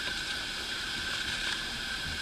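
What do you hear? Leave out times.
A few soft, scattered clicks of plastic stacking-toy rings being handled by a golden retriever's mouth.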